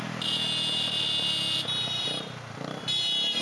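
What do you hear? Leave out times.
Motorcycle engine pulling under way, its pitch climbing through each gear and dropping back at the shifts.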